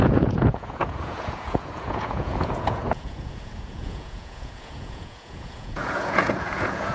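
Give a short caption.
Wind buffeting the microphone on a heeled-over racing yacht under sail, with water rushing along the hull.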